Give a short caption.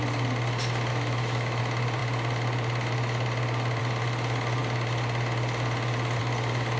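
An 8mm film projector running steadily, a constant mechanical whirr and clatter with a strong low hum.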